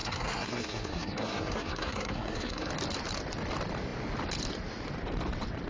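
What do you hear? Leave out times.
Wind buffeting the microphone of a camera on a bicycle descending a steep grade at speed: a steady rushing noise with irregular stronger gusts.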